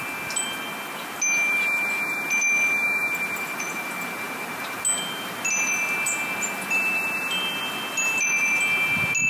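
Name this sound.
wind chime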